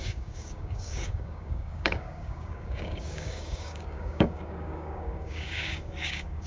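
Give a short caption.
Aerosol spray paint cans being shaken, the mixing ball rattling in quick clicks, with a few short hisses of paint sprayed onto wood.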